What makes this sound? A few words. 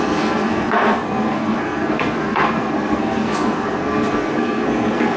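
dishes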